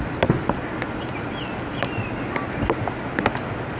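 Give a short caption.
Woodland ambience on a drizzly day: scattered sharp drops and taps over a faint hiss.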